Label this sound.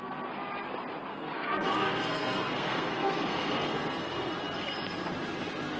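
street traffic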